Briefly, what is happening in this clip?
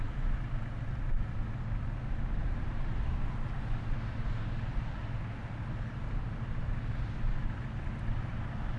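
Claas Lexion 770 TT combine harvester and a Fendt 936 tractor with grain cart running together in the field: a steady low engine drone with a broad hiss above it.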